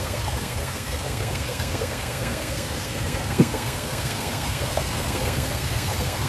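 Water in a small stream running with a steady low rush. About three seconds in there is a single short knock.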